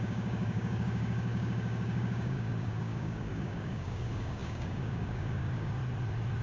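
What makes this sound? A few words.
excavator engine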